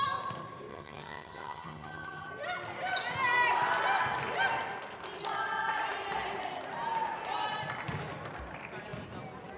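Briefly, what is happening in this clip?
A basketball bouncing on a hardwood gym floor during play.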